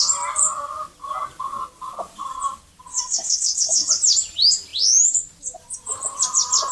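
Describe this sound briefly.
Bananaquit singing.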